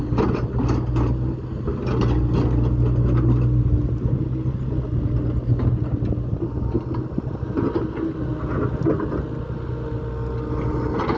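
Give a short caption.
Kobelco excavator's diesel engine running under working load, with a whine that comes and goes as the arm and bucket move. The bucket digs through broken stone, with scraping and a few sharp knocks of rock.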